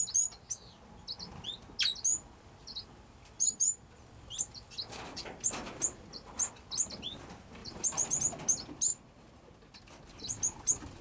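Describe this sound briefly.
Small finches in a mixed aviary giving short, high chirps again and again, with brief flutters of wings as birds fly between perches.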